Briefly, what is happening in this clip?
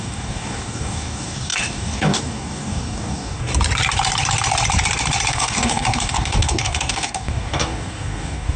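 Egg being beaten in a steel pitcher.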